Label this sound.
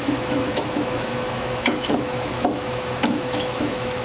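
ratchet wrench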